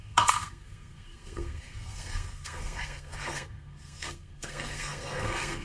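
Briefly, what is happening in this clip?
Wooden spatula stirring and scraping granulated sugar across a nonstick pan, a gritty rubbing in several strokes.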